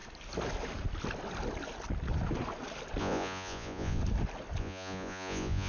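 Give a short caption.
Sit-on-top kayak being paddled over choppy water: a double-bladed paddle dipping and splashing with each stroke, with wind buffeting the microphone.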